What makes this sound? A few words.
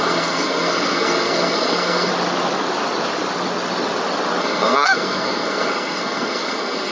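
goose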